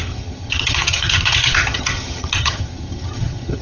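Typing on a computer keyboard: a quick run of keystrokes starting about a second in, thinning out to a few single clicks toward the end.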